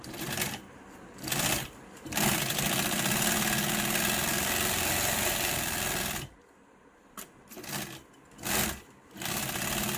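Industrial sewing machine stitching the leather cover onto a steering wheel rim, run in stops and starts. Two short bursts come first, then a steady run of about four seconds, then two more short bursts near the end.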